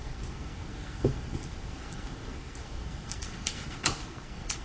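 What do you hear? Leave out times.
Paper sheets being handled on a desk: a page slid away and a fresh sheet laid down and smoothed by hand.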